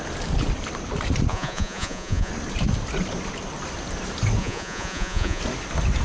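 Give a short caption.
Wind buffeting the microphone and water slapping against the hull of a small dinghy, in uneven gusts and knocks, with a few light sharp clicks here and there.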